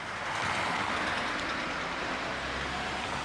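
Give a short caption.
A vehicle driving past on the street.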